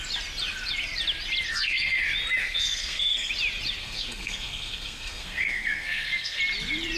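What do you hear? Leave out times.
Many songbirds chirping and trilling at once, their songs overlapping in a steady chorus.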